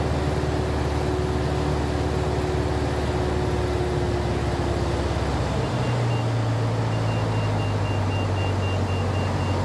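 Robin DR400 light aircraft's engine idling with the propeller turning slowly, heard from inside the cockpit while the plane rolls out over a grass runway after landing, with a steady rumble of the wheels on the grass. About five and a half seconds in, the engine note changes.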